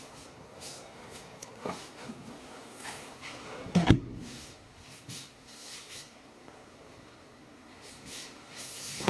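An interior door being handled in a small room: soft knocks and rustles, a sharp clunk about halfway through, and another knock near the end.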